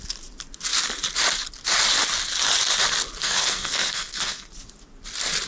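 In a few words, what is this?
dry leaves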